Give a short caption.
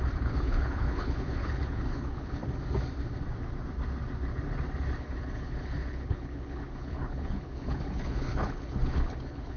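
Car engine and road noise heard from inside the cabin as the car drives slowly, a steady low rumble with occasional small clicks and rattles.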